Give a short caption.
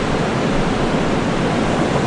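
A river rushing steadily: an even wash of flowing water with no change.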